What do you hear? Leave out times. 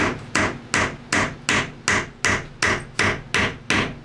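Hammer driving small nails into the wooden end bars of a Langstroth beehive frame.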